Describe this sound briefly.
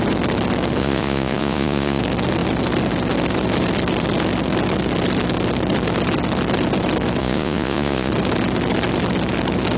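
Vintage biplane's radial engine and propeller running steadily in level cruise flight, a loud, even drone with no change in pitch, mixed with wind rushing over the open cockpit.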